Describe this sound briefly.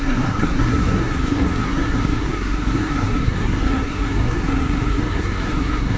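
Motorcycle engine running steadily while riding along a dirt road, heard from the rider's seat.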